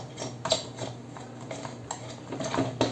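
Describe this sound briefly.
Irregular light clicks and clinks of small metal hand tools and parts being handled on a workbench.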